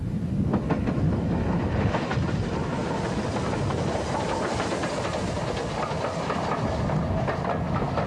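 Steam-hauled passenger train passing close by: a swelling rumble of wheels, loud from about half a second in, with a steady clatter of wheels over the rail joints as the coaches go by.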